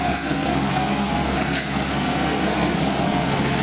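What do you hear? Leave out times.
Tour boat's motor running steadily, a low hum, with a steady higher held tone over it.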